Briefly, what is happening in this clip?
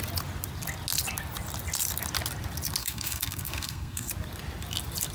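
Boiled duck eggshells being cracked and peeled off by hand: a steady run of small crackles and clicks.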